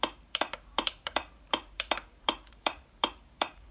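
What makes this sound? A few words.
clicks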